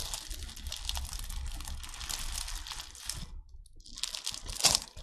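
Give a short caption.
Crunchy bingsu slime being squeezed and worked by hand, its beads crackling and popping.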